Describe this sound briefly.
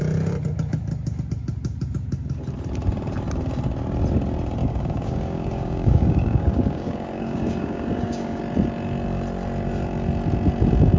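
Motorcycle engine running steadily as it is ridden.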